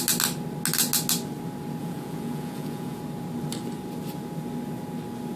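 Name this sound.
plastic parts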